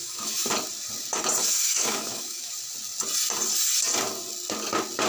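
Thick onion-tomato masala sizzling in a metal kadai as a metal spoon stirs and scrapes through it, with a few clinks of the spoon on the pan about five seconds in. The turmeric, chilli and coriander powders are being fried into the masala until their raw smell goes.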